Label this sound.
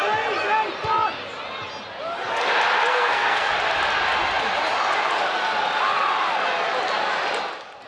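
crowd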